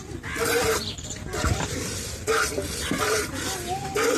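Cow's milk squirting by hand from the teats into a steel pot partly full of frothy milk: a hissing splash with each squeeze, about once a second.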